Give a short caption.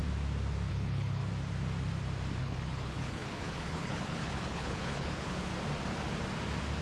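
River water rushing, a loud, steady, even hiss.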